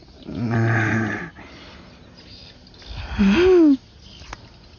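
A man's wordless vocal sounds: a low steady hum about half a second in, then a short louder groan-like exclamation that rises and falls in pitch, near the middle. Faint high insect chirring underneath, and a single click near the end.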